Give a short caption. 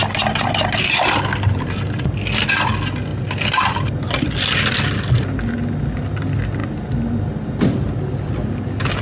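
Bubble tea being made at a counter: plastic cups, a shaker and tools clicking and knocking on the wooden counter, with liquid pouring.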